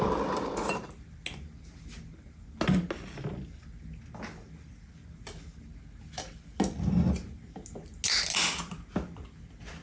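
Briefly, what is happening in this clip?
Things being handled and set down on a table.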